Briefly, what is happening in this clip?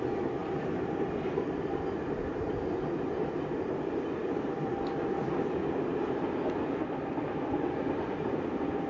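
A long freight train rolls steadily across a viaduct, with a continuous rumble of wheels on rails.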